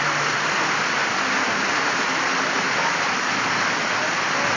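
Fountain water splashing steadily into its pool, an even, unbroken rush of falling water.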